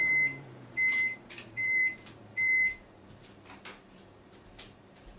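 Panasonic microwave oven beeping four times, evenly spaced, with a low hum under the first beeps: the end-of-cycle signal that the heating is done.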